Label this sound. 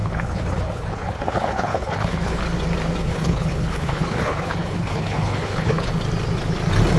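SUV engine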